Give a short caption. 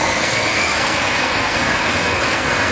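Airbus A320 jet engines spooling up for take-off.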